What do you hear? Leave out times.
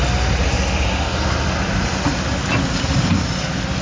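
Heavy diesel construction machine engine running steadily under load, its pitch rising and falling a little.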